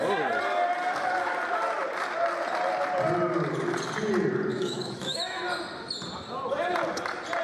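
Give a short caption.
Basketball being dribbled and bounced on a hardwood gym court during play, a run of short sharp bounces in a large gym, under people's voices.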